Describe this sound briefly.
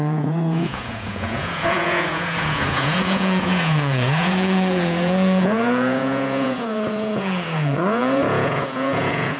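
Rally car engines at full throttle. First one car accelerates hard and shifts up through several gears.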